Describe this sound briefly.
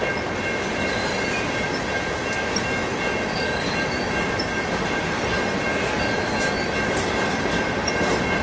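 Loaded rock-train hopper cars rolling past in reverse. The steel wheels clack over the rail joints, with a steady high-pitched wheel squeal running under it.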